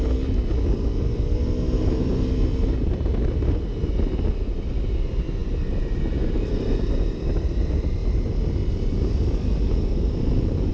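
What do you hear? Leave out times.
A 2017 Honda CRF250L's single-cylinder four-stroke engine under way, its pitch rising and falling as it revs up and eases off.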